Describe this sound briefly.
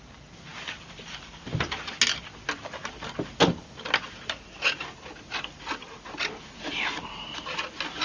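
Gloved hands handling a thin bent walnut guitar side against an MDF bending mould.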